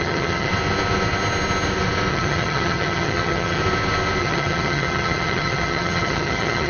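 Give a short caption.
Helicopter in flight heard from inside its cabin: a steady loud din of turbine and rotor with constant whining tones, which changes abruptly a few times.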